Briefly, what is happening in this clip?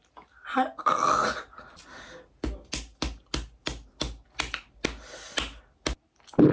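A woman's pained, wordless vocal reactions to the burn of raw onion: a loud strained groan.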